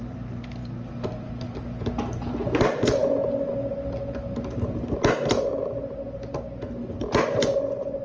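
Impact punch-down tool with a 110 blade firing three times, about two seconds apart, as it seats and trims conductors into a keystone jack's insulation-displacement slots. Each sharp snap is followed by a ringing tone that lingers until the next strike, with lighter clicks in between.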